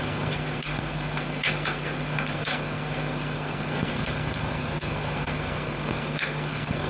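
Scattered light clicks and taps of small parts being handled as a wheel is worked onto the front axle of a 3D-printed plastic locomotive chassis, over a faint steady hum.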